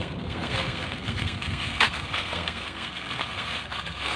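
Thin plastic packaging crinkling and rustling as it is handled and pulled open, with one sharp snap about two seconds in.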